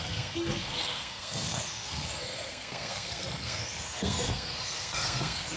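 Electric radio-controlled stock buggies racing on a carpet track, their motors whining up and down as they speed up and slow through the corners, with a few short thumps of landings and knocks, the loudest about four seconds in.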